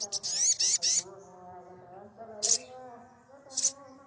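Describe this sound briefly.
Sunbird singing.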